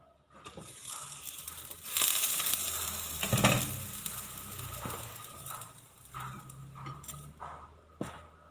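Glass lid lifted off a hot nonstick frying pan: a loud hiss of sizzling as the condensation drips onto the hot pan, with a clank of the lid. Near the end, a spatula scrapes and taps in the pan.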